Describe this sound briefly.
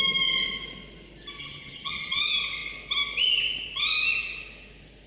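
Peregrine falcon chicks giving food-begging calls while being fed.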